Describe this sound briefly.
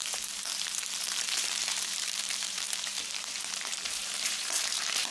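Thin slices of marinated beef frying in hot oil in a pan.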